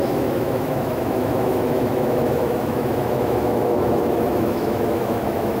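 Steady low background hum, even throughout, with no distinct sound events.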